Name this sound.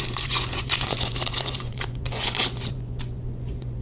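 booster pack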